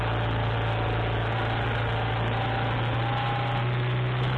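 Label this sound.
motorcycle engine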